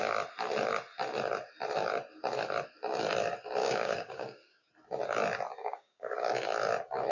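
Electric hand mixer beating thick cake batter in a plastic bowl. Its motor comes and goes in quick surges, about two a second, with a few short gaps near the end.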